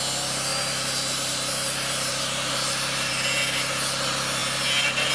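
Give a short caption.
Electric angle grinder running steadily, its disc cutting through the rim of a rusted steel 44-gallon drum.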